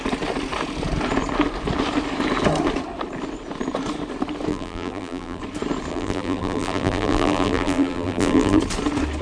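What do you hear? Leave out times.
Mountain bike rolling along a dirt singletrack: steady tyre noise on the dirt, with frequent clicks and rattles from the bike over the bumps.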